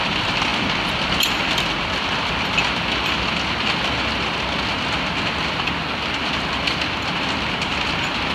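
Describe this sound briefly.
Steady hiss of rain on a metal roof, with a few sharp clicks from saddle tack being handled and fastened.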